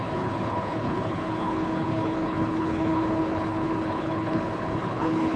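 Heavy construction machinery running steadily: a continuous mechanical drone with several steady whining tones over it.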